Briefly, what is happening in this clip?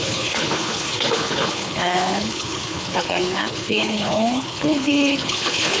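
Chicken pieces and tomato paste sizzling in a hot pot as they are stirred, with utensil scrapes and clicks against the pan.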